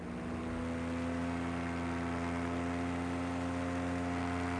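Paramotor's two-stroke engine and propeller running hard at high throttle. The pitch rises a little over the first second or so, then holds steady.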